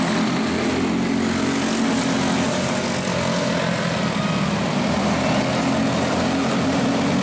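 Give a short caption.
A pack of quarter midget race cars with single-cylinder Briggs & Stratton Animal engines racing around a dirt oval. Several engines run at once, giving a steady, loud drone whose pitch wavers up and down as the cars lap.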